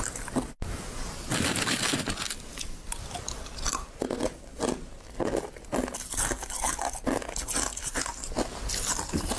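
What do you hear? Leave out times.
Hard clear ice being bitten and chewed close to the microphone: a dense, irregular run of sharp cracks and crunches.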